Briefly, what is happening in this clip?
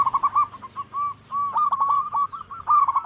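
Zebra dove (perkutut) cooing.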